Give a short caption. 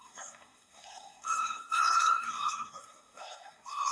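Central Asian Shepherd puppies whining and whimpering in short, slightly falling cries while they jostle at a food bowl, several puppies at once.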